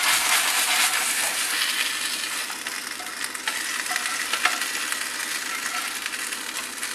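Kefta patties sizzling in oil in a non-stick frying pan, the hiss slowly dying down, while a spatula scrapes and taps against the pan as the patties are slid out onto a plate. A sharp tap comes just under four and a half seconds in.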